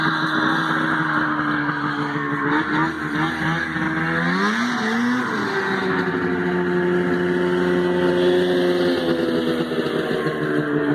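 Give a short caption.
A quad's engine, an Arctic Cat 550 in a Polaris, runs steadily as the quad drives across the field.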